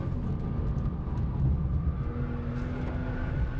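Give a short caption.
Nissan GT-R R35 twin-turbo V6 with a NISMO titanium exhaust, heard from inside the cabin at track speed.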